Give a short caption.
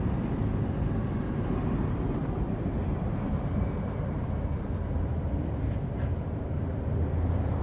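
Heavy lorries driving past in a convoy, their engines and tyres giving a steady rumble.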